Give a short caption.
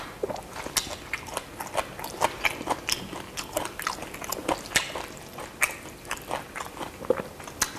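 Close-miked eating of Chapagetti black-bean instant noodles: steady chewing with a run of small wet mouth clicks and smacks.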